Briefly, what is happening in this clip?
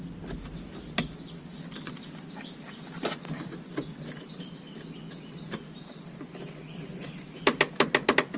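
Scattered clicks and snaps of the plastic door-handle trim on a Nissan Pathfinder door panel being pried loose with a screwdriver.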